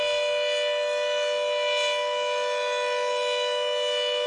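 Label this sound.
siren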